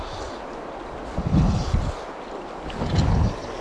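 Wind buffeting the microphone in two gusts, about a second in and again near the end, over the steady rush of a clear, fast-flowing river.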